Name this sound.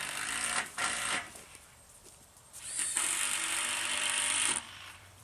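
power tool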